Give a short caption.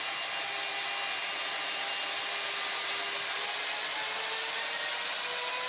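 JR Freight EF210 electric locomotive starting a heavy container train. Its VVVF traction inverter whines with several steady tones while it creeps forward.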